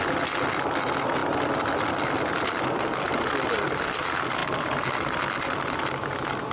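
A car's engine and road noise: a steady hum with many scattered clicks and ticks.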